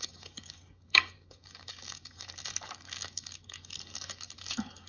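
Thin plastic blind bag crinkling and rustling as a small toy is worked out of it by hand, with one sharp click about a second in.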